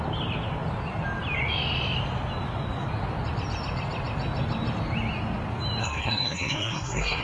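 Outdoor ambience: small birds chirping in short, scattered calls over a steady low rumble.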